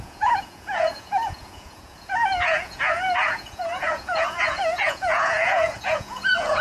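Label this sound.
hound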